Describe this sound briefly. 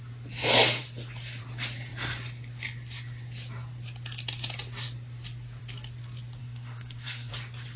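Scissors cutting cardstock, heard as faint scattered snips and paper rustles.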